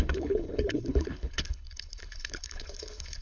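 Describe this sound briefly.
Underwater ambience in shallow sea water.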